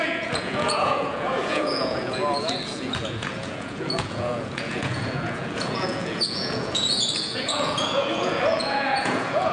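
Live indoor basketball play: a basketball bouncing on a hardwood floor, sneakers squeaking, and players shouting indistinctly, all echoing in a large gym.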